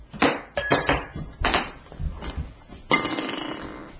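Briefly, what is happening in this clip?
Ping pong balls bouncing off a hard surface and clinking into drinking glasses.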